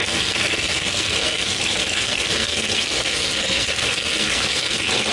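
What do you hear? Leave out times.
Running water splashing into a small metal charcoal grill as it is rinsed out, hissing where it hits the still-hot metal and ash.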